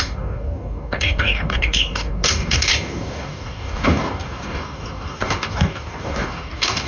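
Budgerigar chattering, with a short wavering warble at the start and bursts of sharp clicks, densest one and a half to three seconds in.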